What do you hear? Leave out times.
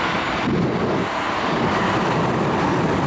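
Airbus A319 jet airliner taxiing, its twin jet engines running at low taxi thrust with a steady rushing noise.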